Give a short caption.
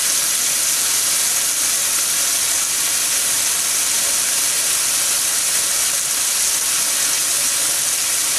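Slices of hickory-smoked buckboard bacon sizzling in a nonstick frying pan.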